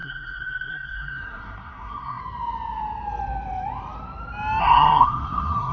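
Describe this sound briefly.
Police sirens wailing.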